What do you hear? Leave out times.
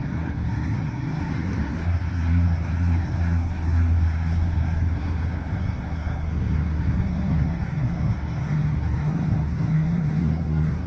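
Semi truck's diesel engine pulling away under load.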